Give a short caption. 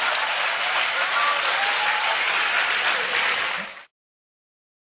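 Crowd applauding and cheering.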